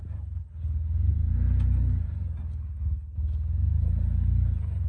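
Jeep Wrangler's engine rumbling at crawling speed as it climbs over boulders, the throttle swelling and easing several times.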